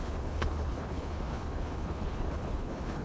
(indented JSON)
{
  "title": "dale, Piramida, Slovenia - distant creaks",
  "date": "2013-03-17 18:10:00",
  "description": "winds and creaking trees from afar",
  "latitude": "46.58",
  "longitude": "15.65",
  "altitude": "376",
  "timezone": "Europe/Ljubljana"
}